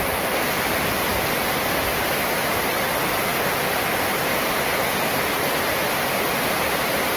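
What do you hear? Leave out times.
Heavy rain falling on a corrugated metal roof and pouring off its edge, a loud, steady hiss with no let-up.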